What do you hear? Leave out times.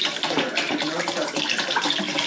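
Chicken broth pouring from a carton into a saucepan, a continuous splashing, glugging stream of liquid.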